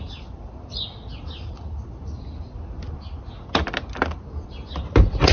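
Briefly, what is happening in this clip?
Sharp clicks from a Beko WM8120 washing machine's controls and door as it is set for a wash, with small birds chirping.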